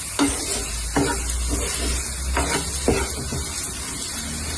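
Wooden spatula stirring and scraping spice-coated gooseberry pieces around a nonstick pan, with a light sizzle of the masala frying in oil. About four sharper scrapes stand out in the first three seconds. The spices are being fried to cook off the raw chilli-powder smell.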